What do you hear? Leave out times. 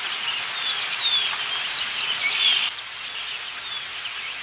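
Nature ambience of chirping birds over a steady high insect drone.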